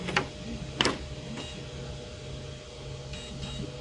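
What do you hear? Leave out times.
Thin clear plastic face-shield sheet being handled and pressed onto the tabs of a 3D-printed frame.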